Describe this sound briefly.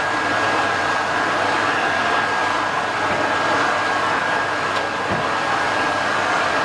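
Nilfisk GM80 canister vacuum cleaner running.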